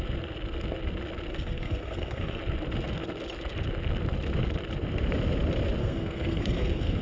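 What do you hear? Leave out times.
Wind rumbling on a GoPro HD camera's microphone, with the tyres of a mountain bike rolling over a gravel track as it rides downhill.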